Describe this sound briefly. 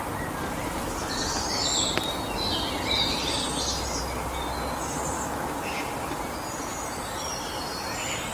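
Small birds chirping and calling in short high notes, scattered throughout over a steady outdoor background hiss.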